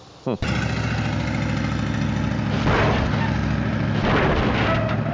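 Car engine running with a deep, steady rumble, swelling twice, about two and a half and four seconds in, then fading out near the end.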